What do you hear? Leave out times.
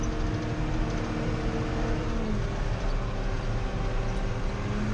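John Deere tractor's diesel engine running under road load, heard from inside the cab as it drives along a dirt road.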